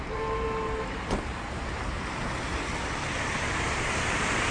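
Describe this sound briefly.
City traffic on a slushy street: car tyres hissing on wet snow as vehicles pass, rising and falling in slow swells.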